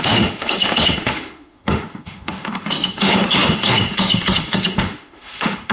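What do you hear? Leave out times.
Cordless drill driving screws into a plastic splitter winglet in several bursts, with rapid clicking. Its clutch is set low so it slips instead of fully tightening the screws, to avoid stripping them or cracking the plastic.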